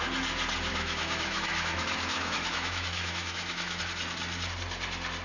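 Sanding sponge rubbed back and forth over the painted shell of a Seven iDP full-face helmet, scuffing the finish ahead of repainting: a continuous scratchy rasp of hand strokes.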